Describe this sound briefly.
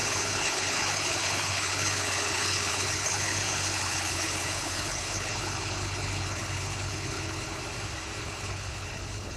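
Idling V8 of a 2009 Pontiac G8 GT with a ProCharger D1 supercharger and a custom-ground cam, running at a steady idle.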